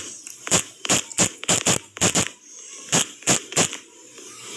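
Typing on a smartphone's on-screen keyboard: a quick, uneven run of about a dozen sharp taps over roughly four seconds as a password is entered, then the taps stop.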